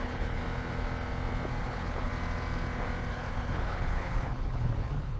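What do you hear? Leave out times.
Porsche 944 Spec race car's four-cylinder engine running hard at racing speed, its note holding steady through long pulls.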